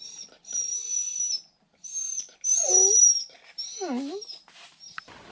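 A dog whining for attention: a string of thin, high-pitched whines, some held for nearly a second, with two lower whimpers that dip and rise in pitch about two and a half and four seconds in. A rustling hiss starts near the end.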